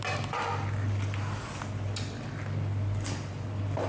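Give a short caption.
Scattered knocks and wet slaps as a bluefin tuna carcass is cut with a large knife and its flesh pulled and handled on a wooden table.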